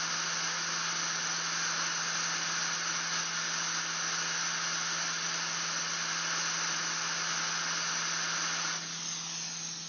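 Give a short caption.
Hot-air rework station blowing a steady hiss of hot air over a low fan hum, reflowing the solder under a charger IC that is held pressed down.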